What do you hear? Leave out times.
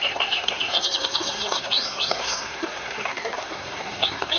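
Domestic canary singing continuously: fast trills of repeated notes and quick rising whistled sweeps, over a steady trickle of running water.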